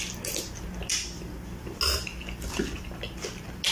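Close-up eating sounds: a few short, wet mouth clicks while chewing, and near the end a sharp clink of a metal fork against the plate.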